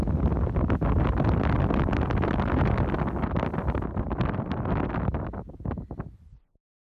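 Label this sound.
wind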